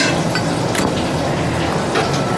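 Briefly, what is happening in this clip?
Tobacco pipe being lit and drawn on.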